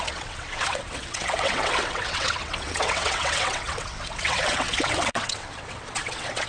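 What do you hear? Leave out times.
Water trickling and splashing in uneven bursts.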